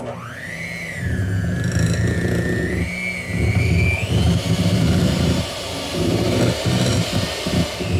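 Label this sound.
hand mixer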